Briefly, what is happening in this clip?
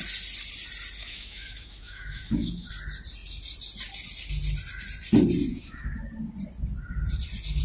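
Fast back-and-forth scribbling on drawing paper as a dark area is shaded in.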